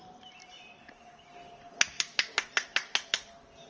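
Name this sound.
taps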